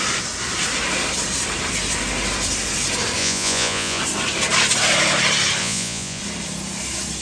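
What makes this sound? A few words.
water spray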